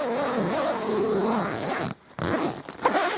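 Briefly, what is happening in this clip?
Zip on an Esprit caravan awning's fabric door being pulled open in two long strokes.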